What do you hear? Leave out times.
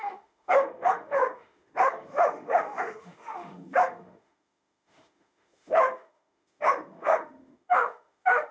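Two young hog dogs barking at a hog in a pen, in quick runs of barks broken by short pauses: pups baying a penned hog in training.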